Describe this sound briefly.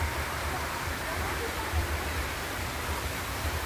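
Steady rush of running water in a water-park pool, with an uneven low rumble of wind on the microphone and faint distant voices.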